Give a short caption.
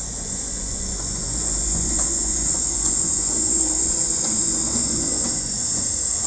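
Piko BR64 model locomotive's small three-pole electric motor and gear drive running steadily as it reverses.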